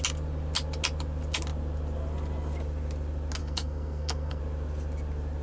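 1992 Acura Legend's V6 idling steadily, heard from inside the cabin, with a string of sharp clicks from the climate-control knob and buttons being turned and pressed.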